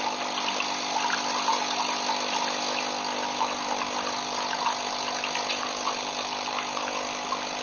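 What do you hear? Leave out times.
Nescafé Dolce Gusto capsule machine dispensing cold water: its pump hums steadily while a thin stream splashes into a glass.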